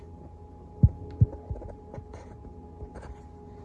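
A low steady hum, with two dull low thumps about a second in, close together, and a fainter third just after.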